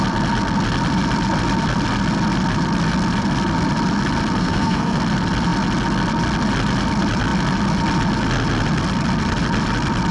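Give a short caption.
Steady wind rush and tyre noise from a road bike coasting fast downhill on asphalt, with wind buffeting the bike-mounted camera's microphone. Under the rush sits a constant low hum and a thin steady whine.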